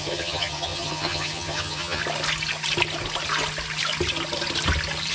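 Kitchen tap running into a plastic bowl full of water in the sink, with splashing and sloshing as pieces of raw turkey are rinsed by hand under the stream.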